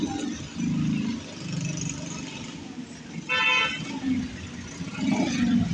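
Street traffic running, with one short car horn toot about three and a half seconds in.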